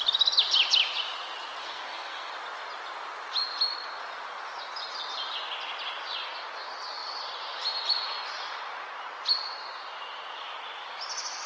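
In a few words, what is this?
bird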